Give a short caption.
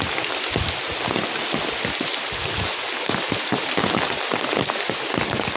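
Steady rainfall: an even hiss with many distinct, close drop hits scattered through it.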